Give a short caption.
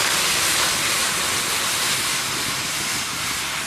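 Milk poured in a steady stream into a wide metal pan, making a loud, even rushing splash.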